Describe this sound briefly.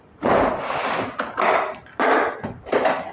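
Metal sockets and wrenches being handled and set into the moulded plastic trays of a Scheppach TB 217 socket set: irregular clicks and clacks.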